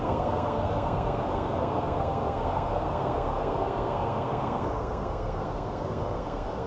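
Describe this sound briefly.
Lathe running steadily with a resin and aluminum-honeycomb pen blank spinning between centers.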